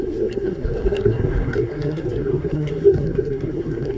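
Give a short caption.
Underwater ambience heard through the water: a muffled, rumbling wash with a steady low hum and scattered sharp clicks and crackles.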